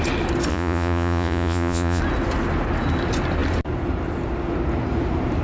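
Rolling suitcases and footsteps on stone paving: irregular clicks over a steady low hum. About four seconds in the sound cuts to a quieter, duller hum with fewer clicks.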